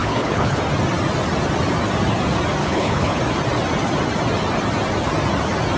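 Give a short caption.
Swollen, muddy river in flood rushing past at full spate: a steady, even rush of water noise.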